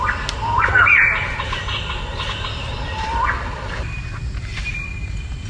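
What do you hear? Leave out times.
A bird calling in three bursts of quick, repeated chirping notes.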